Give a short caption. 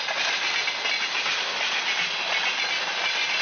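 Railway wagons of a train hauled by a VL10K electric locomotive rolling past on steel wheels: a steady, rapid clickety-clack of wheels over the rails with a hissing rush.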